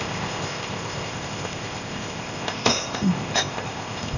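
Pans cooking on the hob, a mushroom sauce reducing beside frying pork chops, making a steady sizzling and bubbling. Two sharp clinks of a spoon against the pan come about three and three and a half seconds in.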